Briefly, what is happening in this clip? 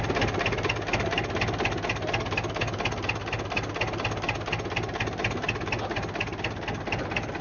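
UTB 650 M tractor's four-cylinder diesel engine idling with a fast, even knocking clatter.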